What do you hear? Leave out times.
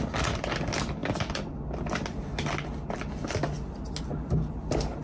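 Clear plastic bag crinkling and rustling as a cable is handled inside it, with irregular clicks and taps.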